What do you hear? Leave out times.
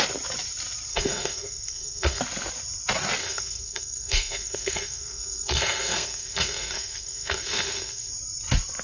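Irregular strikes of a digging tool biting into soil and roots while digging out wild yam tubers, about ten blows. A steady high insect drone sits beneath them.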